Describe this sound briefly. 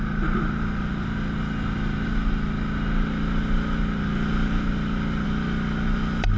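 Polaris Scrambler ATV engine running, its pitch rising and falling with the throttle.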